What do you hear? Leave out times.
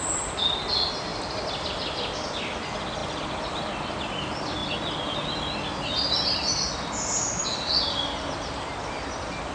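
Wild birds singing and calling, many short chirps and trills, over a steady low background noise of the open countryside.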